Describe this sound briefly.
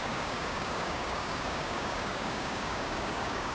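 Powerful waterfall heard up close: a loud, steady rush of falling, churning water.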